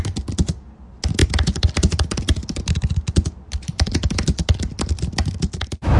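Fast typing on a computer keyboard: rapid key clicks in three runs, broken by short pauses about a second in and about halfway through. The typing stops shortly before the end.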